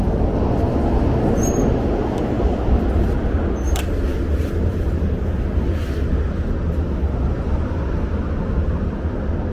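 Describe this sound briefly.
City road traffic.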